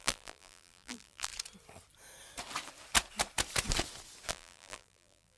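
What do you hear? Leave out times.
Clothes being hand-washed on a stone slab.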